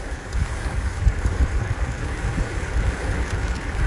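Wind rumbling on the microphone of a camera carried on a moving road bicycle, a steady, fluttering low rumble with faint road noise.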